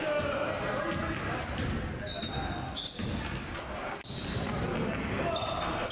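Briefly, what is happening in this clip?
Live basketball game sound in a gymnasium: a ball dribbling and bouncing on the court floor among players' indistinct shouts and calls.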